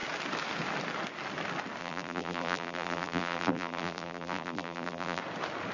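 Large hailstones and heavy rain pelting a lawn and concrete walkway: a dense, steady clatter of many small impacts, with a sharper, louder hit about three and a half seconds in.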